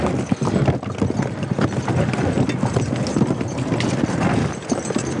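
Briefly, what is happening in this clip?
A two-horse draft team, a Percheron and a Suffolk Punch, walking steadily over icy snow. Their hooves clop and crunch continuously, with the harness trace chains jingling and the sled moving behind them.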